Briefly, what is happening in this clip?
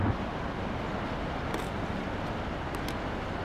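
Outdoor street ambience: a steady wash of distant road traffic.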